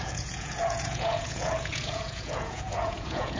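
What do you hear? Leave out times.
Water pouring steadily from the open end of a garden hose fed by a water pump, gushing onto the soil among the plants.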